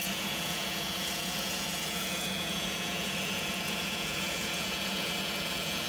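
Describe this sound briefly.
Steady mechanical hum and whir of a gas combi boiler's heating system running while it is flushed.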